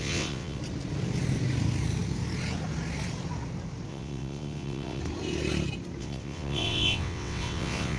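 Steady rumble of road traffic passing along a busy street, with a brief high-pitched tone about six and a half seconds in.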